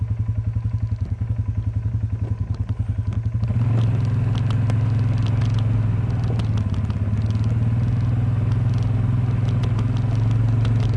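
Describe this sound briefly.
John Deere tractor engine running at a steady, even idle-like pulse.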